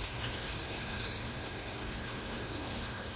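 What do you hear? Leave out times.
Tropical rainforest insect chorus: a steady high shrill drone.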